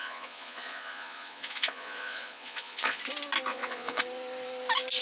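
Light handling knocks and clicks on MDF as the glued front panel is laid onto the box edges, the sharpest about two and a half seconds in, with a steady low hum starting about three seconds in.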